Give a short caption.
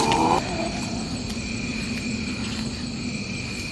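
Steady chorus of night insects with fixed high trilling tones.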